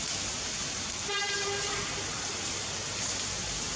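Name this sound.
monkey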